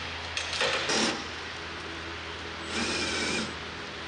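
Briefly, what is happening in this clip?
Cordless power tool whirring in three short bursts while the bolts of a coilover strut are driven; the last burst is a higher, steadier whine. A steady low hum runs underneath.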